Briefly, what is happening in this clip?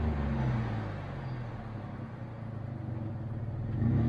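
Ford F-150's 3.5L EcoBoost twin-turbo V6 through a Flowmaster Force II cat-back exhaust with a 70 Series muffler.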